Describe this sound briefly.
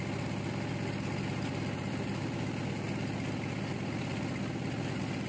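Large band sawmill running as its blade saws through a big log: a steady machine drone with several held tones.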